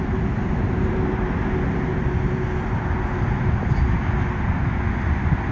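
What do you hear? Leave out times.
Steady low rumble of distant vehicle noise.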